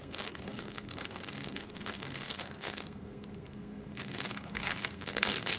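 Small resealable plastic bag crinkling as it is handled and its zip seal pulled open, in a run of crackles with a brief lull about two and a half seconds in.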